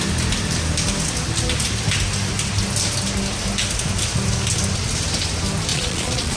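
Steady rain falling, with individual drops splatting sharply close by.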